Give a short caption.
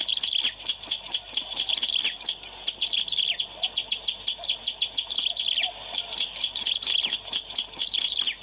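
Ciblek alang-alang (a prinia) singing busily in a lure recording: a continuous stream of rapid, high chirping notes.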